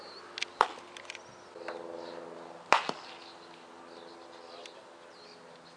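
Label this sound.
softball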